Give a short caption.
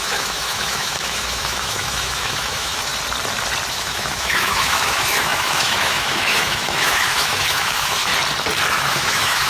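Pork and carrot pieces sizzling in a wok in a little teriyaki sauce.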